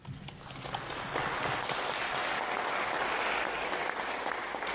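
Audience applauding, rising over the first second, holding, then dying away near the end.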